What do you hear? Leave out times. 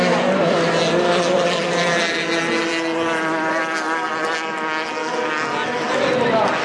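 Formula 350 racing boats' two-stroke outboard engines running at high revs, several at once, their pitch rising and falling as they pass and turn.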